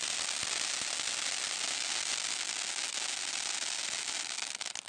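A 'Rockstar' anar, an Indian ground fountain firework, hissing steadily with scattered crackles as it sprays sparks. It burns out and stops suddenly near the end.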